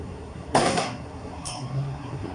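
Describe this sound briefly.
A handful of sharp clicks and knocks.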